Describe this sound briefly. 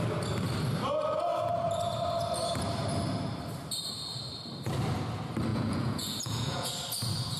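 A basketball bouncing again and again on a hardwood gym floor during play, mixed with players' shouts and calls. Everything echoes in a large hall.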